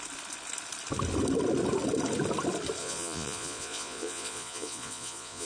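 Underwater bubbling rush of a scuba diver exhaling through the regulator, starting about a second in and fading over the next two seconds, with faint scattered clicks in the background.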